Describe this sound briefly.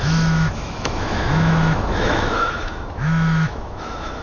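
A man's heavy, laboured breathing.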